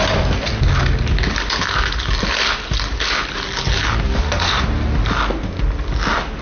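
Doritos tortilla chips crunching as a mouthful is chewed fast. A dry crunch comes roughly every second.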